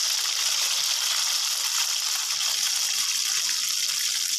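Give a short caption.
Hot oil sizzling in a wok as skewered cilok (tapioca balls) coated in egg batter deep-fry.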